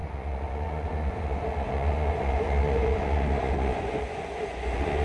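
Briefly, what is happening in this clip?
E7 series Shinkansen train pulling into the platform and braking to a crawl. Its electric whine sits in several tones that glide steadily down in pitch as it slows.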